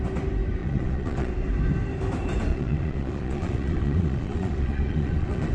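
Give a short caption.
Double-stack intermodal container well cars rolling past at close range: a steady, loud rumble of steel wheels on rail with a running clatter of clicks as the wheels cross rail joints.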